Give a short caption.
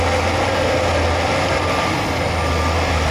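Heavy diesel earthmoving machinery running under work, with a faint repeating beep in the first part.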